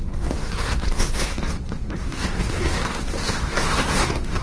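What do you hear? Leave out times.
Thin plastic wrapper crinkling and rustling in irregular bursts as it is peeled back off a speaker by hand.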